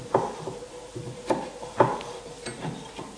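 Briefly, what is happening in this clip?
Scattered wooden knocks, clicks and rubbing as wooden crossbow parts are handled and fitted on a workbench and a clamp is adjusted.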